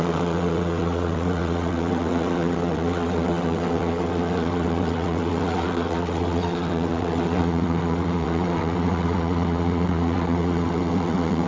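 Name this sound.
truck engine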